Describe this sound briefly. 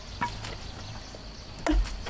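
Machete chopping cassava stems into short planting cuttings against a wooden log.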